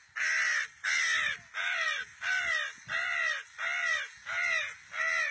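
A boy imitating crow caws with his mouth: eight loud, evenly spaced caws, about one and a half a second, each rising and falling in pitch.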